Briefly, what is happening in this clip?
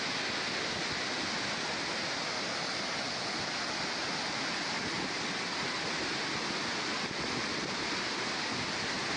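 Waterfall close by: a steady, heavy rush of plunging white water.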